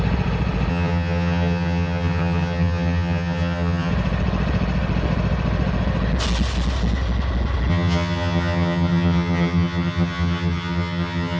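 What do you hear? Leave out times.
Norfolk Southern diesel-electric locomotive's engine running under load as the train starts moving slowly, a steady low drone.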